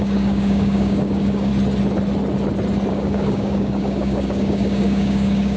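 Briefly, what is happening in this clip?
Engine of a motorized outrigger boat (bangka) under way, running with a steady drone, with water rushing and splashing along the hull and bamboo outriggers.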